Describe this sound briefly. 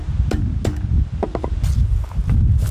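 Steel wire being bent by hand around metal pins.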